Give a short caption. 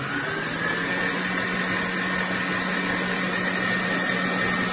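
Hanabishi electric stand mixer's motor starting up.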